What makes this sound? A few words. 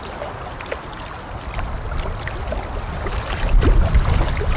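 water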